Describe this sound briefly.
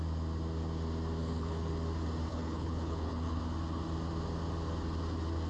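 Cessna 172's piston engine and propeller droning steadily in flight, heard from inside the cabin: a loud, even, low hum with no change in pitch.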